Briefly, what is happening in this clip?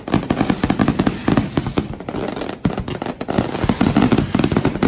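Fireworks display: many aerial shells bursting in rapid, overlapping bangs and crackles, in dense waves with brief lulls between.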